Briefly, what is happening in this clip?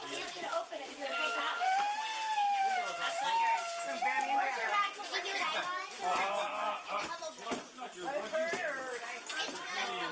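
Excited children's voices and adult chatter overlapping.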